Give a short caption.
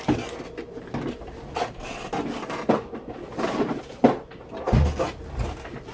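Hands rummaging and handling objects: scattered knocks, clicks and light clatter at uneven intervals, over a faint steady hum.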